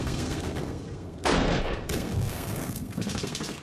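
Dense, rapid battle gunfire, with a sudden louder burst about one and a half seconds in.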